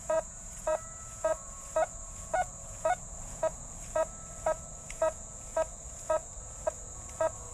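Nokta Fors Core metal detector giving short, mid-pitched target beeps, about two a second, one on each sweep of the coil over a dime buried under a rusty nail. With full iron discrimination the nail is tuned out and the dime gives a clean, repeating signal.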